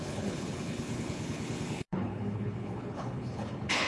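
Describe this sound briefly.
Tire-shop air tools working on a car's rear wheel.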